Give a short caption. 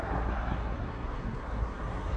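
Car driving: a steady low engine hum and tyre noise on the road, with the road noise swelling and fading several times.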